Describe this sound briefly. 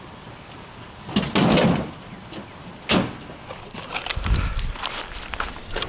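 A series of sharp wooden knocks and thumps as pieces of firewood are dropped into the bed of a pickup truck.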